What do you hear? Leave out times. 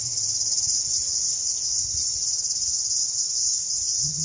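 A steady, high-pitched insect chorus.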